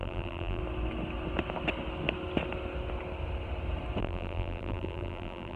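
Steady low outdoor rumble with a faint steady hum, broken by scattered light clicks and taps from a hand-held phone.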